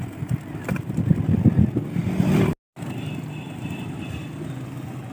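Wind rumbling and buffeting on the microphone of a moving rider for about three seconds. After a sudden brief dropout, a steadier low hum of vehicle and road noise.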